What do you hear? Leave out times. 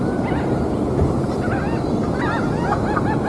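A distant chorus of many birds giving short, repeated honking calls, overlapping, over a low background rumble.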